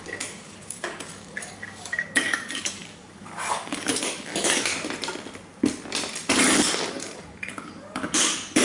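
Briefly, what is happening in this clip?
Cowboy boots stomping on and grinding plastic model toy trains.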